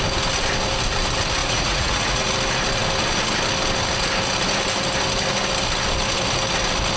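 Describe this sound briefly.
A 36-ton beet cart's chain floor conveyor and cleaning rollers running: loud, steady machinery noise.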